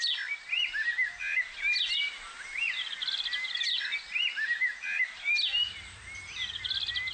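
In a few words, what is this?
lorikeet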